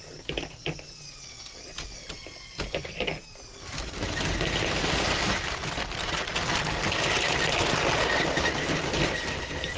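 Toy-scale electric motors and plastic gearing: the vintage LEGO 725 12-volt train's motor whines and its wheels click over the track. From about three and a half seconds in, a much louder, fast clattering gear noise with a steady high tone joins, typical of the motorized LEGO 10178 AT-AT's walking gearbox.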